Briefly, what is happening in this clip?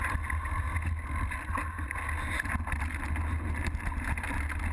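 Wind buffeting the mountain bike's handlebar camera microphone as a steady low rumble, mixed with the knobby tyre rolling over the dirt trail on a fast downhill run.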